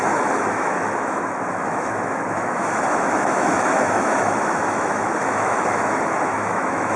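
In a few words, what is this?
ocean waves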